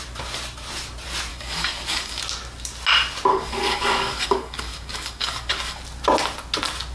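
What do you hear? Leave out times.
A paintbrush scrubbing resin onto the bare wood inside a wooden box, with dry-sounding brush strokes throughout.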